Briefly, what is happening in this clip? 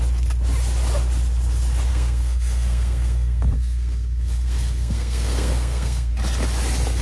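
Nylon sleeping bag rustling and crinkling as it is handled, spread out and climbed into, with a zipper being worked.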